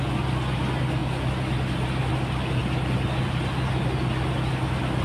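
Steady low hum of a running motor, one constant drone that does not change.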